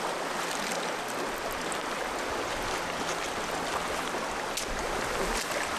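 Shallow river water running steadily over rocks, with a couple of brief sharp clicks about four and a half seconds in and near the end.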